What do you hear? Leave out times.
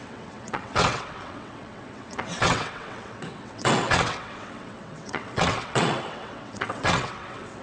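Stamping press punching lobster-clasp blanks from a hand-fed metal strip in a guide-pillar die set.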